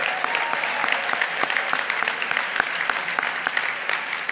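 Audience applauding, a dense patter of many hands with a few sharp individual claps standing out.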